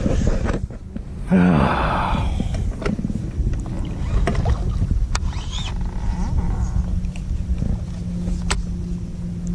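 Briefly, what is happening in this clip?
A splash as a released bass drops back into the water.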